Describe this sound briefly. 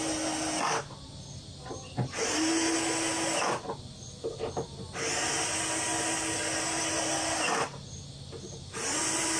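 Cordless drill driving screws into a speaker cabinet's lid.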